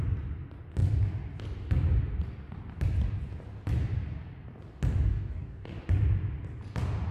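Soccer ball being kicked and bouncing on a wooden sports-hall floor: a thud about once a second, each one echoing briefly in the hall.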